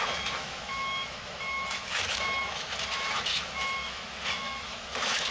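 Building demolition by excavator: debris crashes and breaks several times, the loudest about two seconds in and near the end, over a steady diesel machine rumble. A backup alarm beeps repeatedly throughout.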